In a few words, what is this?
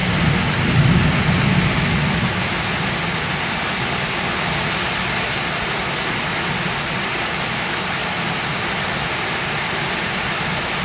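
rain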